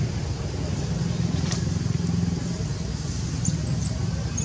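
A steady low engine hum with no change in pitch, and a faint click about one and a half seconds in.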